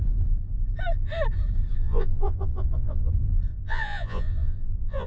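A person laughing in quick repeated bursts with gasping breaths, over the steady low rumble of a moving car's engine and road noise inside the cabin.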